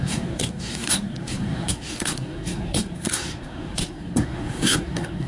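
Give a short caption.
Irregular sharp clicks and light scraping, about a dozen in all, from tools and hands working on a speaker amplifier circuit board while leftover solder is cleaned from the pads of a removed IC.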